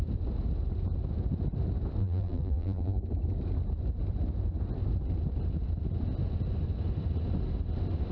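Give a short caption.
Toyota HJ61 Land Cruiser's turbo-diesel engine and road noise: a steady, deep rumble while driving, with wind buffeting the microphone.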